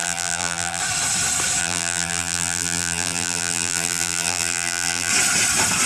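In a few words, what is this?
steam locomotive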